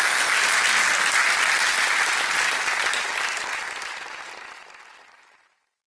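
Audience applauding, a dense patter of clapping that fades out from about two and a half seconds in and is gone into silence shortly before the end.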